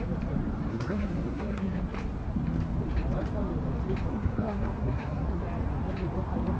Mestni park, Slovenia - corners for one minute
one minute for this corner: Mestni park
Maribor, Slovenia